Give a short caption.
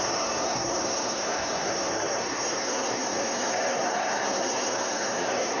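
Steady hum in a concrete parking garage, with a thin, constant high whine above it.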